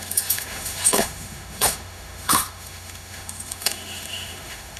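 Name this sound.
metal vessel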